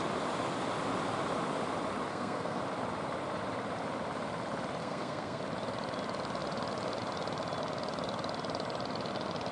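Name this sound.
boat engine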